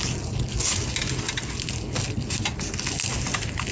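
Crisp, flaky baked puff pastry crackling and tearing as a keema-filled puff is pulled apart by hand: a run of faint dry crackles with one sharper crack about three seconds in.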